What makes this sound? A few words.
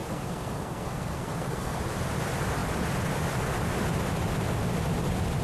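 ocean waves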